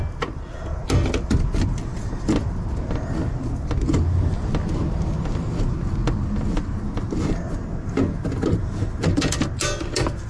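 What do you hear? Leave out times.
Scattered metal clicks and clinks of hand tools and parts being handled, some in quick clusters, over a steady low hum; typical of work on a heat pump's contactor and wiring.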